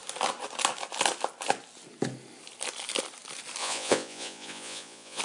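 Crinkling and rustling of a mailing envelope being cut open with scissors and handled to get at the coin inside, with a sharp click about four seconds in.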